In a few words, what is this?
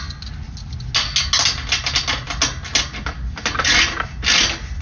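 gate hinge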